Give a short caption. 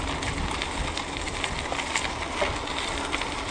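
Mountain bike tyres rolling over a leaf-covered dirt trail: a steady rushing noise dotted with small crackles and rattles, with a faint steady low hum underneath.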